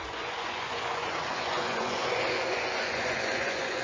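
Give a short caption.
Lionel O-gauge F3 diesel train with passenger cars rolling along three-rail track.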